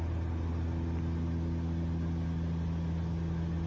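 Aircraft engines droning steadily, heard from inside the cabin: a constant low hum with a few steady tones.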